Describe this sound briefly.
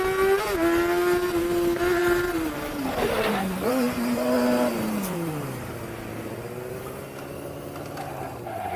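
Sport motorcycle engine pulling hard.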